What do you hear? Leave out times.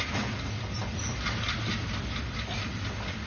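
Indian Railways passenger train running on the rails, heard from an open coach doorway: a steady low rumble of the wheels with rapid clickety-clack over rail joints and points.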